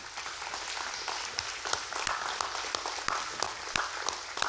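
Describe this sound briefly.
A crowd applauding.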